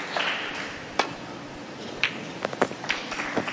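Snooker break-off: a sharp click of the cue tip on the cue ball about half a second in, then a scatter of clicks as the cue ball strikes the pack and the reds knock against each other and the cushions.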